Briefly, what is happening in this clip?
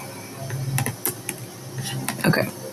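Scattered clicks of a computer mouse and keyboard, a handful of short sharp taps spread through.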